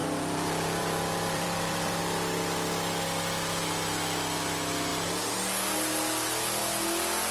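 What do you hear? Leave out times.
454 cubic inch twin-turbo Ford Windsor V8 running hard through a dyno pull at about 24 pounds of boost.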